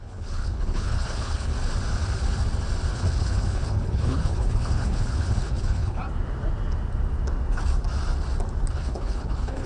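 Wind buffeting an outdoor microphone: a steady low rumble with a hiss above it, the hiss thinning about five and a half seconds in.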